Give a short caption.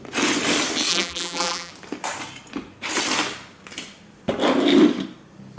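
Plastic model trains being crushed and ground under cowboy boots: repeated crunching and crackling of breaking plastic.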